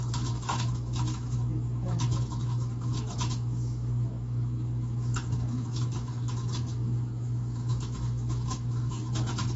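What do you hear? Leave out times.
Typing on a computer keyboard, keys clicking in quick irregular runs with short pauses, over a steady low hum.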